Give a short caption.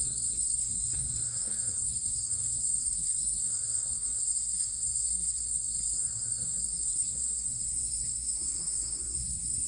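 Steady high-pitched chorus of summer insects.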